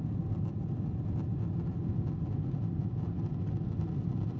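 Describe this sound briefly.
Cabin noise inside a Boeing 777-200 climbing after take-off: a loud, steady low rumble of the jet engines and rushing air, with a faint steady whine above it.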